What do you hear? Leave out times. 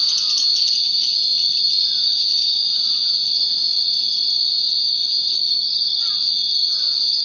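Many metal wind bells (fūrin) tinkling and ringing irregularly in the breeze over a steady high drone of cicadas. Faint short chirps come and go.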